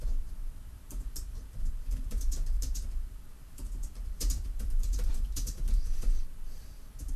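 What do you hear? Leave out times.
Typing on a computer keyboard: irregular runs of key clicks with short pauses, over a low rumble.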